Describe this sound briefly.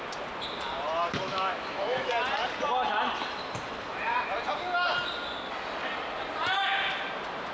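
Football players shouting to one another during a small-sided game.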